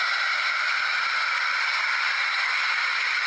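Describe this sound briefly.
Loud, steady static-like hiss with no low end, unchanging throughout; no engine note or voice stands out in it.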